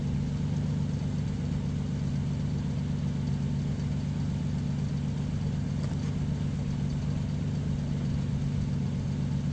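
Ford Ranger pickup's engine idling steadily, an even low hum that doesn't change.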